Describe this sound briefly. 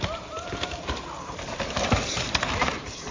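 A bird calling.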